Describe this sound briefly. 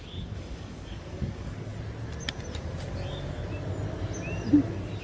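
Small birds chirping in short scattered calls over a steady low outdoor rumble.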